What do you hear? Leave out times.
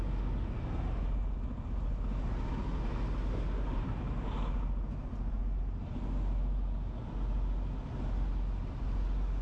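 Heavy truck running on the road: a steady, deep engine drone with road noise, swelling a little in loudness now and then.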